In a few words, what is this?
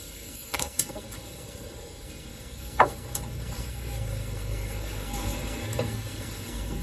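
vehicle engine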